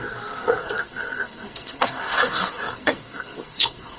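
A few faint computer keyboard key clicks, scattered through otherwise near silence, with the sharpest click near the end.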